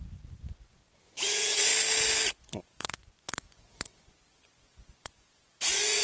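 Hilti cordless drill-driver running in two steady bursts, about a second and then a second and a half, working into an aluminum bimini pole at its PVC connector. A few light clicks come between the bursts.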